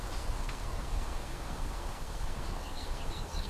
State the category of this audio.
Soundscapes > Urban